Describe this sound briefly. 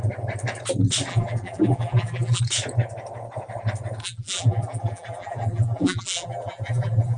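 A small butane torch hisses as it is passed over freshly poured epoxy resin to pop the surface bubbles.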